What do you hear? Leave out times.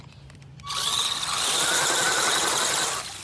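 An HBX Transit RC crawler's electric motor and gears whine steadily in low range as it drives in water. Over the whine come several bursts of its big inflated tires churning and splashing the water.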